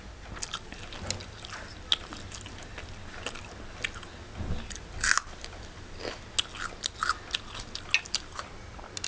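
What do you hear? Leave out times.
Chewing and biting sounds of a person eating rice with curry and a crunchy fried topping by hand. Many short mouth clicks.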